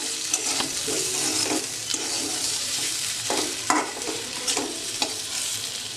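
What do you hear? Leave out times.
Potato wedges and green chillies sizzling in hot oil in a metal wok, a metal spatula stirring and scraping with short clicks.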